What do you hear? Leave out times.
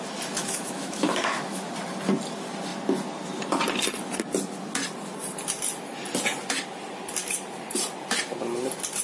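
Metal disher scoop clinking and scraping against a stainless steel bowl while scooping chocolate cupcake batter, with frequent irregular sharp clicks. A steady low hum runs underneath.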